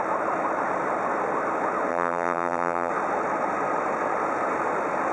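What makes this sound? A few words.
siren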